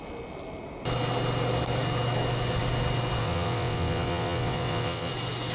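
Steady electrical hum with a hiss from a stationary electric train's onboard equipment, cutting in suddenly about a second in, with a single click about two seconds in.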